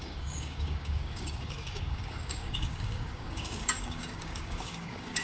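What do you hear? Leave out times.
Horse-drawn four-wheeled carriage trotting past: faint hoofbeats on soft dirt.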